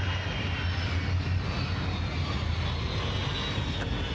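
Jet engines of a landing Boeing 707 freighter: a steady rush with a high whine that slowly falls in pitch, and a low rumble that fades about one and a half seconds in.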